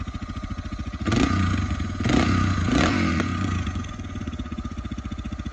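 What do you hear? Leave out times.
Suzuki Freewind XF650 single-cylinder four-stroke idling through a carbon-fibre silencer, with a steady pulsing idle.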